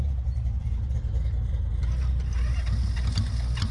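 1965 Honda CB77 Superhawk's 305 cc parallel-twin engine running at a low, uneven idle while being coaxed to keep running, with a few sharp clicks near the end. The bike is reluctant to run, which the owner puts down to a low battery.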